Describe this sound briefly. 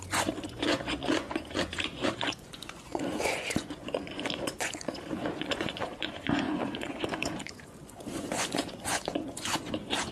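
Close-miked eating: a person biting and chewing sushi rolls with crispy fried toppings, making many quick, irregular crunches and wet chewing sounds.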